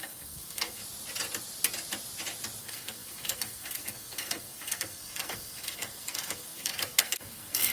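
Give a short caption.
Hand ratchet wrench clicking in short, irregular strokes as bolts are tightened on a lawn tractor's seat mount.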